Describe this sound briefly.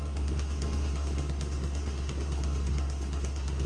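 Cammed LS3 V8 of a 2010 Camaro SS with long-tube headers idling steadily, with a fast fine ticking over the engine note. The owners judge the exhaust still leaking.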